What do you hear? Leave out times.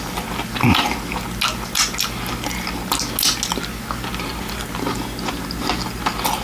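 Close-miked eating of crispy fried meat: chewing and lip smacking, with irregular sharp wet mouth clicks and the sucking of licked fingers.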